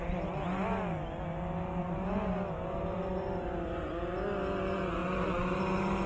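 Quadcopter drone's motors and propellers whirring steadily, their pitch wavering up and down as the throttle is adjusted.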